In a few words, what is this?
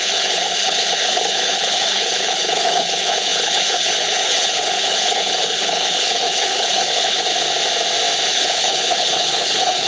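milling machine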